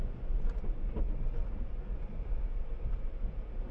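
Steady rumble of a moving vehicle heard from inside the cabin: engine and road noise, with a few light knocks or rattles.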